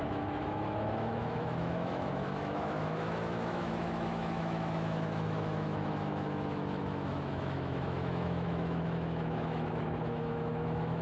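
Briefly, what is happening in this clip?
Yamaha XSR900's 847 cc inline-three engine being ridden hard, its revs rising and falling with gear changes and throttle.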